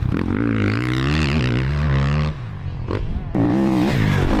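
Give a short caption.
Dirt bike engines revving up and down, the pitch rising and falling over and over as the riders work the throttle. The sound switches abruptly a few times from one bike to another.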